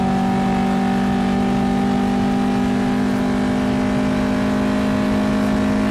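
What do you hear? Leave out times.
Matra Jet 6's Renault Gordini 1296 cc four-cylinder racing engine held at high revs under load, heard from inside the cockpit as a loud, steady note.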